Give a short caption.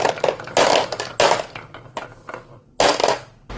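Many glass marbles rolling down wooden wave-track slopes, clicking against the wood and each other, and dropping into a plastic toy dump truck's bed.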